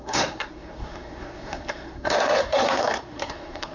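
Stainless steel food mill being worked over a bowl: a short scrape, then a longer, louder rasping stretch about two seconds in, as the spatula and the mill's blade scrape the last mashed potato against the metal.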